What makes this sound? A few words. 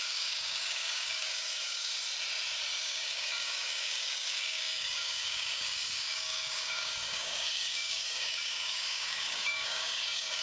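steam locomotive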